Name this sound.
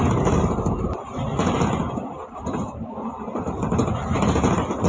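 bus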